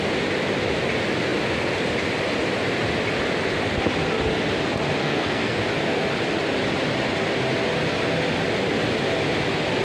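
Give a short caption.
Steady rushing of water in an indoor water park's lazy-river channel, a constant even din.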